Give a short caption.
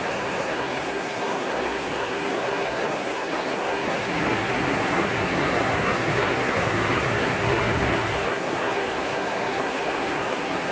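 Heavy downpour: the steady hiss of torrential rain falling, with water spilling off roofs and balconies.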